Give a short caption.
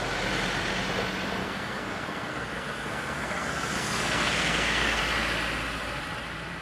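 Road traffic crossing a level crossing close by: a tractor, a pickup and lorries drive over the rails, with engines running and tyres rumbling.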